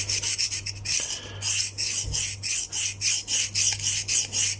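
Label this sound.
knife sharpening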